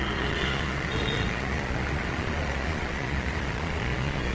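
Steady road traffic noise from a busy city street: cars, buses, scooters and autorickshaws passing.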